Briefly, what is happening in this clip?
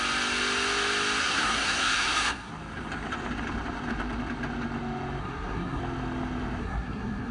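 Twin-turbocharged Camaro V8 on about 15 psi making a quarter-mile pass, heard from inside the car.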